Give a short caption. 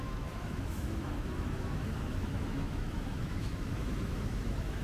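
Road traffic close by: the engines of a city bus, cars and a motor scooter running and passing in a steady low rumble.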